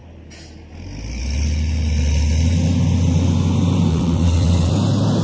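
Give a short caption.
Caterpillar 120K motor grader's diesel engine running as the machine drives up on a dirt road, growing steadily louder as it nears.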